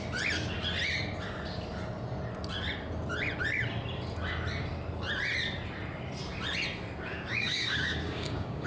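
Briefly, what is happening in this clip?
Cockatiels squawking.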